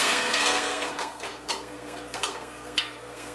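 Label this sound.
weigh filler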